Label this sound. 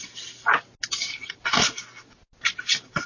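handling noise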